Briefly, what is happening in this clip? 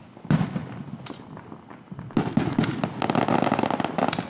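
Aerial fireworks shells bursting.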